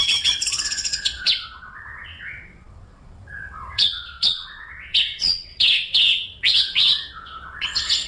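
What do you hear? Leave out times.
Orange-headed thrush singing in full voice: repeated bouts of loud, rapid, high whistles and chatter, with softer lower warbling between bouts and short pauses.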